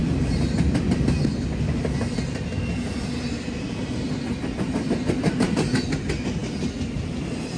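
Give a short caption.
Empty intermodal well cars of a freight train rolling past at close range: steady rumble and clatter of steel wheels on the rails.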